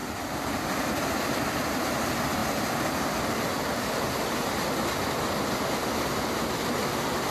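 Waterfall pouring heavily over rock at close range: a steady, loud rush of falling water.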